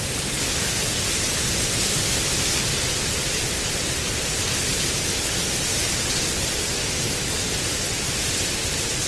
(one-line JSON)
{"title": "neurüdnitz/oderaue: river bank - the city, the country & me: reed swaying in the wind", "date": "2015-12-30 14:24:00", "description": "stormy afternoon, reed swaying in the wind\nthe city, the country & me: december 30, 2015", "latitude": "52.82", "longitude": "14.17", "altitude": "2", "timezone": "Europe/Berlin"}